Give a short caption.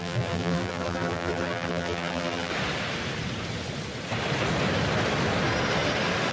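Ocean surf: waves washing in and drawing back.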